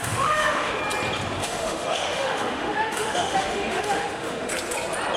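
Sabre fencing footwork and blade contact: shoes stamp on the piste and sabre blades clash in sharp scattered clicks, with voices echoing in a large hall.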